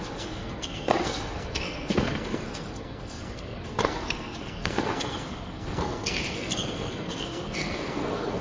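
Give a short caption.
Tennis rally on an indoor hard court.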